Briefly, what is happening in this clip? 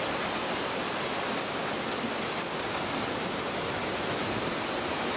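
Flash-flooded creek roaring: a torrent of rushing white water making a loud, steady noise.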